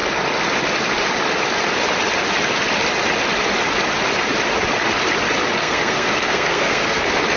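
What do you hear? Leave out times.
Rocky mountain stream rushing and splashing over stones, a steady rush of water.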